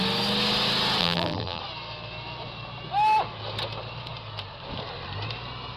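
Off-road buggy's high-powered engine revving hard, its pitch climbing for about two seconds under full throttle on a steep climb, then falling away as the buggy loses the hill and rolls over. A loud shout about three seconds in, followed by a few knocks while the engine keeps running lower.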